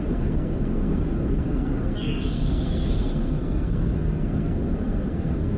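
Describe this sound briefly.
Steady rumble of a railway station platform under a canopy, with a low hum.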